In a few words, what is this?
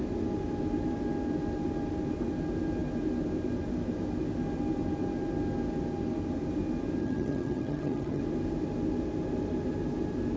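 jet engine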